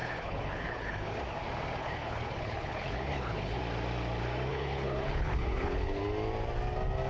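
Yamaha FZ1 inline-four motorcycle engine pulling away from a standstill, its revs climbing in rising sweeps from about three seconds in, with wind noise on the microphone building as the bike gathers speed.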